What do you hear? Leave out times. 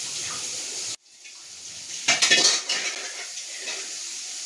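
Steel spoon clinking against an aluminium pot while spiced pani puri water is squeezed into and stirred, with some sloshing of the liquid.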